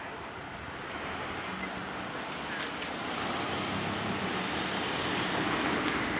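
Street traffic at an intersection: cars and pickup trucks pulling through with engines running and tyres on the road. It gets louder about halfway through as a pickup passes close by.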